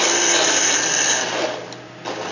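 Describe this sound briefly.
Electric blender running, pureeing frozen peas, mint leaves, butter and stock into a smooth green sauce.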